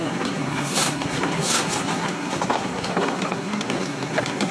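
HO scale model freight train, a string of covered hopper cars, rolling along the track with a steady running noise and scattered sharp clicks from the wheels.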